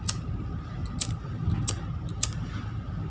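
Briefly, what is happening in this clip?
Steady low rumble of a passenger ship underway, with a faint steady whine.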